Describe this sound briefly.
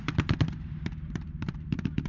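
Bursts of blank-firing machine guns and rifles.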